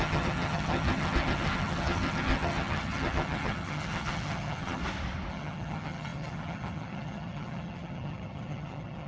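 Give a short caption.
Pakistan Railways express passing through.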